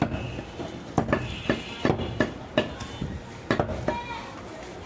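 Heavy cleaver chopping goat meat on a wooden chopping block: about ten sharp chops at an irregular pace, with a short pause in the second half.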